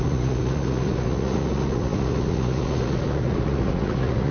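Helicopter engine and rotor heard from inside the cabin: a loud, steady drone with a constant low hum and a faint high whine.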